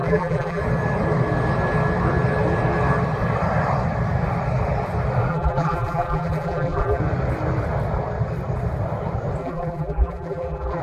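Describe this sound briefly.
Jet engines of an Airbus A320-family airliner running as it moves along the runway: a steady rush of engine noise with a high whine held on a constant pitch.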